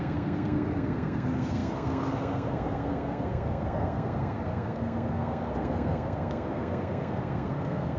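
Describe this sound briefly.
Steady outdoor urban background rumble of distant traffic.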